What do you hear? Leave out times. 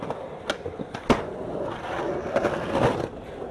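Skateboard wheels rolling over concrete and asphalt, broken again and again by the sharp clack of the tail popping and the board slapping down on landings.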